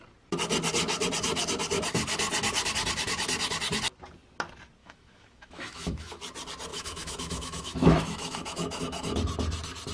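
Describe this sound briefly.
Sandpaper rubbing fast over the metal body of an antique Universal food chopper, in long stretches of quick, even strokes with short breaks between them.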